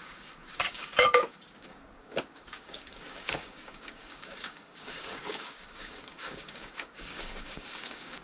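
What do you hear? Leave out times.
Camp cookware being handled.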